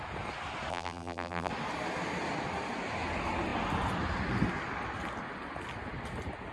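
Wind rushing over the microphone, with gusty low rumbling that builds toward a peak about four seconds in and then eases.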